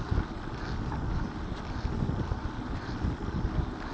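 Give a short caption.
Mountain bike rolling along a trail, its tyres running over leaf litter and pavement, while wind buffets the camera's microphone.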